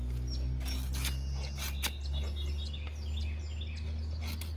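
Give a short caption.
Bushcraft knife shaving curls off a stick of weathered wood: a long run of short, sharp scraping cuts.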